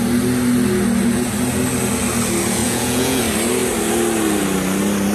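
Minneapolis-Moline G950 superstock pulling tractor's turbocharged diesel engine running flat out while dragging a weight-transfer sled. Its pitch wavers and sags about halfway through as the sled's load builds, then holds steady at a lower pitch.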